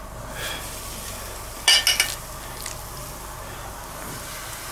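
Metal grill tongs clinking against a stainless steel bowl and the grill grate as raw chicken breasts are laid on, with a quick cluster of sharp clinks about two seconds in and a few fainter taps.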